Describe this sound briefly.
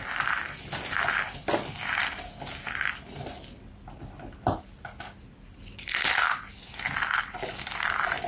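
Hands squeezing and crushing fistfuls of dry, hard soap shavings, a crisp crunching and crackling that comes in repeated squeezes. In the latter part, short sharp crunches as a box-cutter blade cuts into a bar of dry soap.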